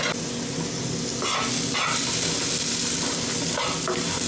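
Chopped onion, garlic and ginger frying gently in melted vegan butter in a non-stick pan, with a faint steady sizzle. A wooden spoon stirs and scrapes them across the pan a few times.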